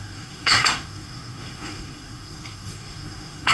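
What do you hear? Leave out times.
A spoon clinking and scraping against a glass serving bowl and dishes while mango shake is spooned over fruit-cake pieces for a trifle.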